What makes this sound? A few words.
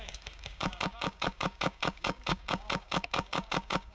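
airsoft gun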